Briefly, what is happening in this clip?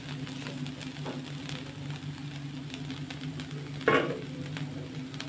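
Sliced potatoes frying in oil in an aluminium kadai, sizzling steadily with many small crackles, with a slotted spoon stirring in the pan.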